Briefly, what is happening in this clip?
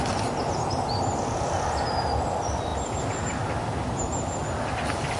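Outdoor farmyard ambience.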